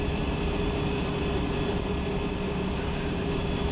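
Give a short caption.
Wright StreetLite DF single-deck bus's diesel engine and drivetrain running hard at speed, heard from the rear seats as a steady rumble with a high whine and road noise.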